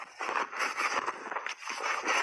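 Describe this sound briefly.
Close-miked crunching of refrozen ice chunks being chewed in big bites: a dense, irregular run of sharp crunches and crackles.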